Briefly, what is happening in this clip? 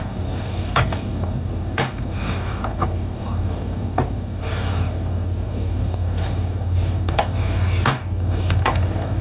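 Plastic retaining clips of an Acer Aspire 3 A315-54K laptop's bottom cover snapping loose as a plastic pry tool is pressed down along the side seam. About half a dozen sharp clicks come at irregular intervals, with faint scraping of the tool between them, and the loudest snap comes late on.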